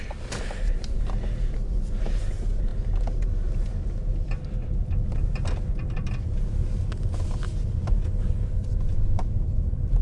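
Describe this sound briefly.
Car driving slowly on a paved road, heard from inside the cabin: a steady low rumble of tyres and engine, with scattered light clicks.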